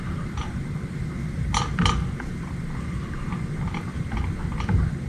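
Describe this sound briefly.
Silicone spatula stirring cream in a stainless steel pot, with a few short scrapes and taps against the pot.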